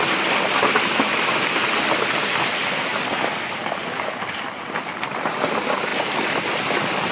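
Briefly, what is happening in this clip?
Vehicle tyres ploughing through shallow water on a flooded dirt road: a steady rush of splashing and sloshing with scattered small patters.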